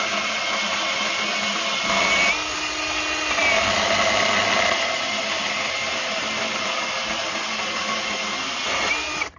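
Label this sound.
chainsaw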